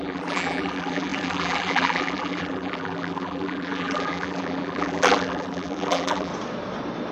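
Steady mechanical hum of a summer toboggan run's drag-lift machinery, with sharp metallic clanks about five and six seconds in.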